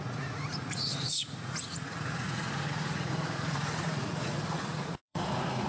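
Baby long-tailed macaque crying: two short high-pitched squeals, about a second in and just before two seconds, over a steady low hum of distant traffic.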